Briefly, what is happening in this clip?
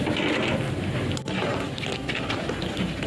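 Macaroni deep-frying in hot oil in a wok, sizzling with many small crackles and pops, as a wire skimmer stirs and lifts the pieces.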